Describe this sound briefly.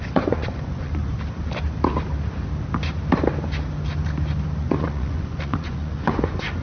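Tennis rally on a hard court.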